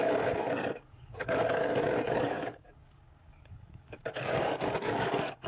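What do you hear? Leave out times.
A large metal spoon scraping flaky frost off the inside wall of a freezer.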